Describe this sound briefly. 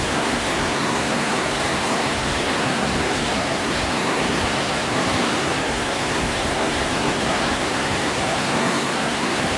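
Waterfall crashing down rock into a pool close by: a steady, unbroken rush of falling water.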